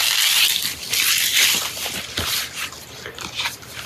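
Clear plastic shrink wrap crinkling and tearing as it is pulled off a factory-sealed Blu-ray case. It is loudest in the first second, then dies down to scattered light crackles and clicks.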